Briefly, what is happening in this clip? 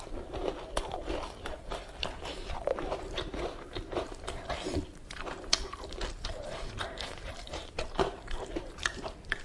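Close-miked crunching and chewing of crispy batter-fried chive pakoras (nakuppi bora) and rice, eaten by hand, with many small crisp crunches.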